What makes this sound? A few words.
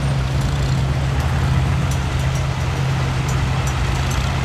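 tractor engine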